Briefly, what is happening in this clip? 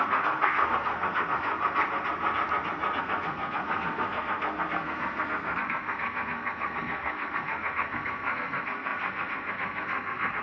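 H0 model train running on the layout's track, a steady mechanical whir and rail noise that fades gradually as it moves away.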